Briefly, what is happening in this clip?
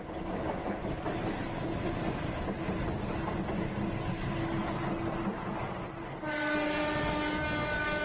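Diesel locomotive horn sounding six blasts over the steady running noise and wheel clickety-clack of the passenger coach, heard from an open coach window.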